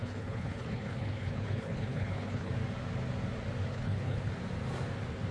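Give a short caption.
Steady low mechanical hum over a rush of noise.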